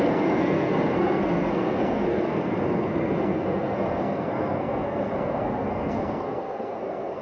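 Metro train running in the station tunnel: a steady, loud rail noise that slowly gets quieter.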